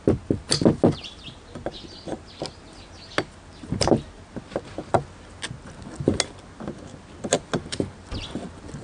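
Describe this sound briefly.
Pliers clicking and knocking against the rusted chuck and metal body of an old gear-driven hand drill as it is gripped and twisted to work the parts loose.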